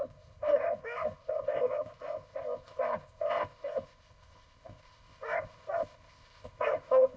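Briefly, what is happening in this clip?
A pack of hunting hounds baying in quick, repeated bays, several voices overlapping at times.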